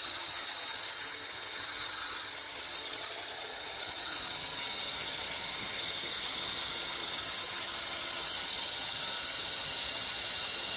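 Angle grinder cutting through a metal threaded rod: it starts abruptly and runs as a steady, loud, high grinding for about eleven seconds, stopping just before the end.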